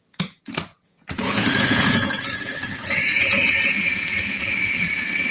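Clear plastic lid of an electric food processor clicked into place, then the motor starts and runs, chopping a thick chicken-and-bread mixture. About two and a half seconds in, its whine steps higher and holds steady.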